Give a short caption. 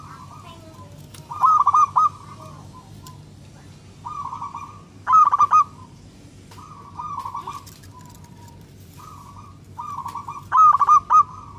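Zebra dove (perkutut) cooing in a cage: repeated phrases of quick, rolling coo notes.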